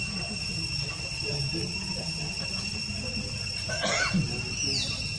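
Steady high-pitched insect drone over a low background murmur, broken about three and a half seconds in by a brief sharp sound and, just after, a short falling squeak.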